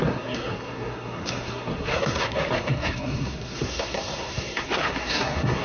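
Office printer making noise: a run of irregular mechanical clicks and knocks over a faint steady hum.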